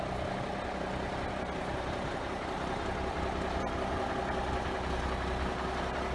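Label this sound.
truck engine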